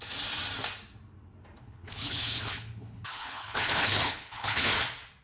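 Cordless drill-driver running in about four short bursts, driving in the screws that hold a door deadbolt.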